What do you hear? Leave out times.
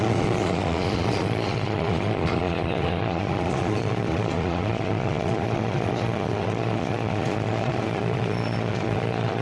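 MTR Island Line M-Train running, heard from inside the car: a steady rumble with a constant whine.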